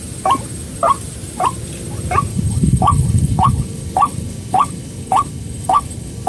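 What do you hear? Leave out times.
White-breasted waterhen calling.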